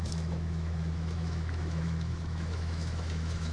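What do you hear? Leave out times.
Boat's outboard motor running at a steady speed while the boat is under way, with a rush of wind and water.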